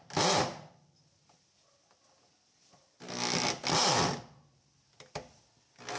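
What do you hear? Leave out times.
Corded electric drill with a socket bit run in about six short bursts, undoing the tight nuts that hold an Electrolux top-loader's transmission mechanism to the tub base.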